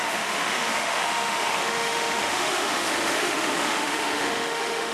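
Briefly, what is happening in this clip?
Track maintenance machines running their engines as they travel along the rails in a convoy, the nearest one passing close by, making a steady, loud mechanical drone with a faint whine over it.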